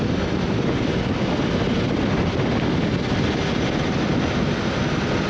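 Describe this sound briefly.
Honda CB400X motorcycle on the move, its engine running at a steady pace under heavy wind rush on the microphone.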